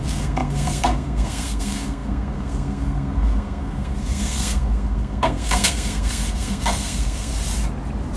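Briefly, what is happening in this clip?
A cloth wiping along ceiling fan blades in irregular swipes, with scattered light clicks and knocks.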